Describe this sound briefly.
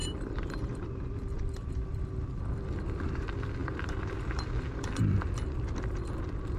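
Varla Eagle One electric scooter under way: a steady hub-motor whine over wind and road rumble, with frequent small clicks and rattles.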